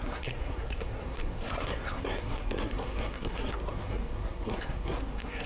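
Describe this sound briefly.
Close-miked chewing and biting of a tossed pork salad (tré trộn with nem), with many small crisp clicks scattered through it. A low steady hum lies underneath.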